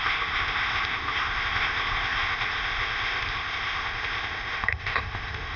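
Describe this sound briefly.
Steady rush of wind on a helmet camera's microphone and mountain-bike tyres rolling downhill on a paved lane.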